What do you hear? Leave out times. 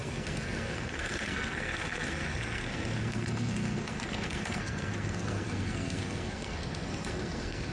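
Model freight train rolling along its track: a steady electric motor hum and wheel rumble, with a few sharp clicks scattered through it.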